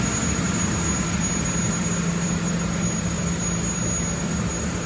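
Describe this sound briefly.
Lycoming T53 gas turbine running steadily with a high, even whine over a low hum.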